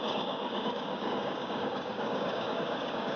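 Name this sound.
model train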